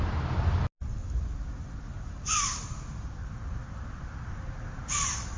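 Two short, high-pitched deer calls about two and a half seconds apart, each dropping in pitch.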